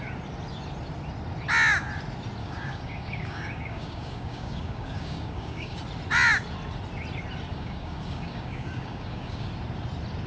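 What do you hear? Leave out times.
Crows cawing.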